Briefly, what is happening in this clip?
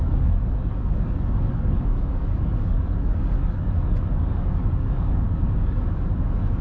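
Steady low rumble of road and engine noise from a car driving, heard from inside the cabin.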